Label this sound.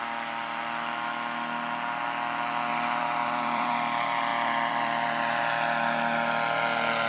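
powered parachute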